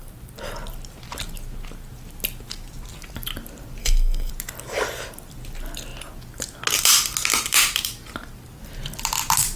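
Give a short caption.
Cooked snow crab leg shells cracked and snapped apart by hand, with chewing between.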